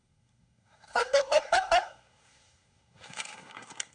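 A young person's high-pitched laughter, five quick 'ha' bursts about a second in. About three seconds in, softer paper rustling and crinkling as a sheet of drawing paper is handled.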